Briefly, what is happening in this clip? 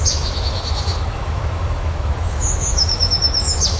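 Songbirds singing: high, sharp downward-sweeping chirps and short trills.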